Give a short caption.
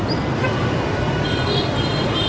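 Busy street traffic ambience: a steady hum of vehicles with short, repeated high-pitched horn toots.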